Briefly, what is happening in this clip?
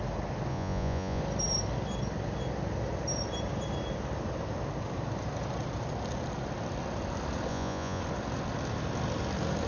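Steady road noise from riding a motorbike in traffic: wind rushing over the microphone, engine and tyre noise, with other motorbikes running alongside.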